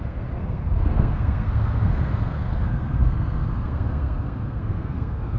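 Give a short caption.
Wind rumbling and buffeting on the microphone.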